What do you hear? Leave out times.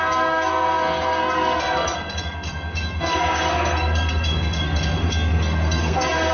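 Railroad crossing signal bell ringing rapidly and steadily, while an approaching Union Pacific GP60E diesel locomotive sounds its horn in a series of long blasts for the crossing. The locomotive's low engine rumble sits underneath.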